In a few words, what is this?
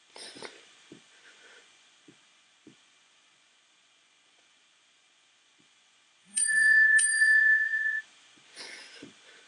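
beep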